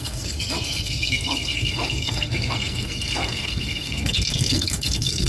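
Cooking oil poured into a kadai over the fire and starting to sizzle, the crackling getting denser and louder about four seconds in as the oil heats.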